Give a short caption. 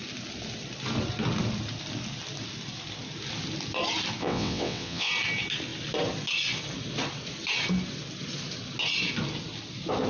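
Fried rice sizzling in a metal wok.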